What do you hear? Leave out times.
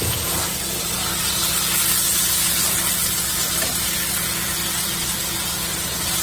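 Steak sizzling steadily in butter and oil in a frying pan.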